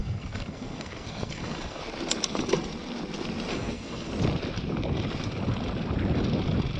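Mountain bike rolling down a dry, rocky dirt trail: tyres crunching over loose dirt and stones under steady wind noise on the microphone, with a few sharp clicks and rattles of the bike near the middle.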